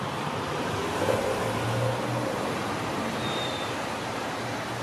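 Road traffic noise from cars idling in a queue, with a steady low engine hum. Another car drives up behind them near the end.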